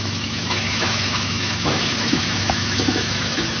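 Pasta mixture for a savoury migliaccio sizzling in hot oil in a frying pan as it is spread out with a wooden spoon. Steady sizzle with a few faint clicks in the second half.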